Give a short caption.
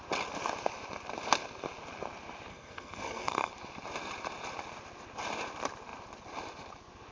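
Footsteps through forest undergrowth: ferns and brush swishing past, dead leaves and twigs crackling and snapping underfoot in irregular steps.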